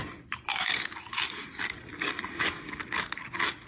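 A person chewing a crunchy unsalted tortilla chip dipped in salsa: a run of irregular crisp crunches, loudest about a second in.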